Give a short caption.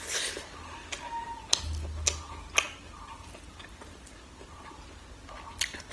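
Close-miked eating of a handful of rice and chicken curry: wet chewing with scattered sharp mouth clicks and lip smacks.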